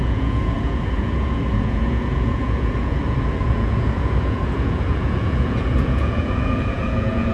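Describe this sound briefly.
Inside a motor car of a JR East E531-series electric train with a steady low hum while standing.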